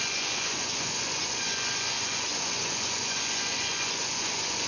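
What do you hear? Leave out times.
Polygraph hook-thread book sewing machine running: a steady mechanical clatter.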